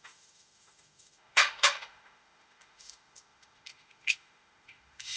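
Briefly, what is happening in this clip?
Egg frying in butter in a small pan.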